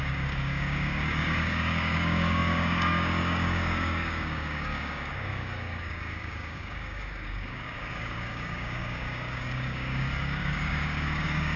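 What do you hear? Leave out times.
Quad bike (ATV) engine heard from the rider's seat, revving up under throttle.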